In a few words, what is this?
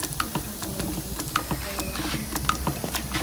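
model locomotive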